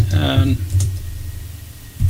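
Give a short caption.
Computer keyboard keys clicking in short, irregular runs as terminal commands are typed.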